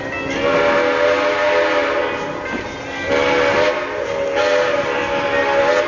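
Steam locomotive whistle of Edaville Railroad engine #11 blowing two long blasts, several notes sounding together in each, as the train pulls out of the station.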